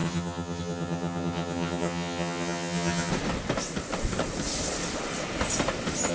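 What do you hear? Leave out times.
Steam train passing close by: GWR 5600 class 0-6-2 tank engine No. 5643 and its coaches, their wheels clicking over the rail joints.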